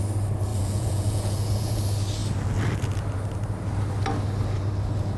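An oiled zucchini slice sizzling on a hot ridged grill pan, a hiss that dies away about two and a half seconds in. A single sharp click comes a little later.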